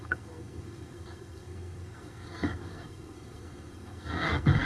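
Low, steady rumble of a kayak on the water, with a few light knocks from gear being handled; a louder rush of noise comes in near the end.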